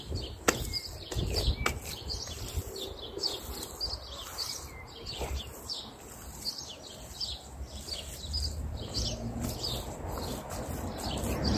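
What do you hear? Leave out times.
Small birds chirping over and over in quick short notes.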